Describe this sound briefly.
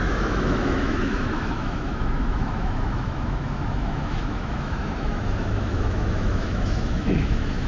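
Road traffic: cars passing in a steady rumble, with a couple of vehicles swelling louder and fading as they go by.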